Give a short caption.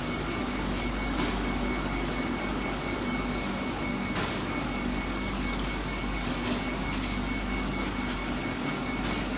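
Steady whirring of PCB production-line machinery, with a low hum, a thin steady high whine and scattered light clicks.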